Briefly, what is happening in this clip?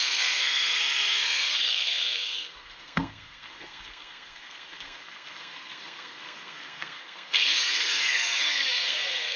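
DWT angle grinder running unloaded, test-run after fitting new carbon brushes.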